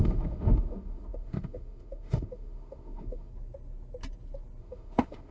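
Car collision heard from a dashcam inside the car: the impact noise dies away in the first second. A steady light ticking follows, about two to three ticks a second, broken by a few sharp knocks and one louder click near the end.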